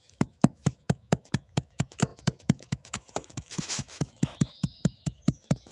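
A hand mallet knocking rapidly and evenly, about five short sharp blows a second, starting just under half a second in.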